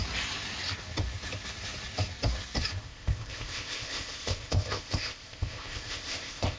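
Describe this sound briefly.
Minced pork sizzling in a wok while a metal spatula stirs and scrapes it, with many quick clinks of the spatula against the pan. The pork is being stir-fried so the added seasonings dissolve into it.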